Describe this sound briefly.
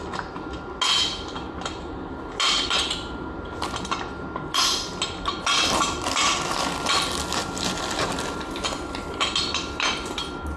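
Office chair caster wheels being pushed by hand into the leg sockets of a five-star chair base: a run of sharp hard clicks and knocks.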